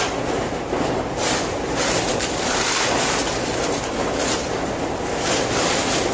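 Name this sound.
ladle and wok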